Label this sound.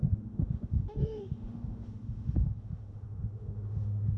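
hum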